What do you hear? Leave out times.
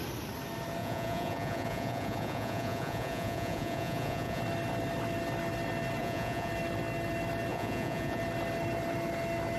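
Mil Mi-8 helicopter's twin turboshaft engines and main rotor running, heard from on board as a loud, steady rushing noise.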